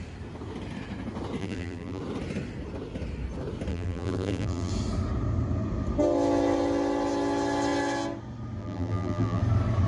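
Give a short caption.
BNSF freight trains passing at track speed, the cars' wheels rolling on the rails, with a locomotive's air horn sounding a chord of several notes.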